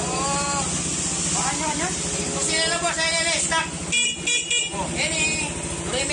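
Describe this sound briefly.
Yamaha Aerox scooter's engine idling steadily after starting up.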